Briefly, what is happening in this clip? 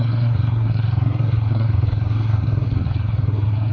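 A vehicle's engine running at a steady low drone while driving along a rough dirt trail, with road and ride noise over it.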